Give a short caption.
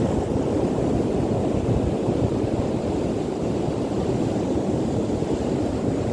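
Wind blowing on the microphone at the beach, a steady low rumble with the wash of surf mixed into it.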